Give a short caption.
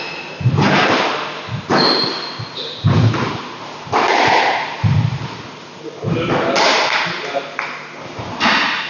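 Squash rally in an echoing court.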